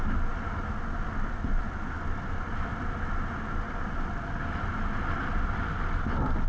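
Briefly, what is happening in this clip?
Wind rushing over the harness-mounted camera's microphone during paraglider flight, a steady low rumble.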